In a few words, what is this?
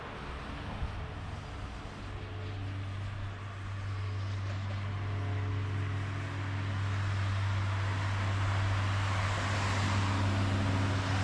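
motor vehicle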